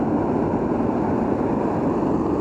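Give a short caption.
Steady, unbroken rushing noise of water, even throughout.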